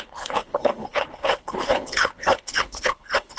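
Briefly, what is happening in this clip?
A bitten-off piece of frozen Tartary buckwheat ice being chewed.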